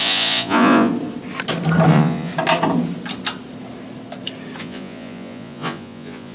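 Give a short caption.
Metalworking machine being handled.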